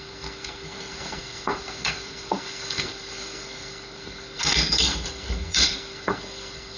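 Clicks and knocks of metal parts being handled on a microscope boom stand: a few light clicks, then a cluster of knocks about five seconds in as the zoom lens is set into the stand's ring holder, with the sharpest knock just before six seconds. A faint steady hum runs underneath.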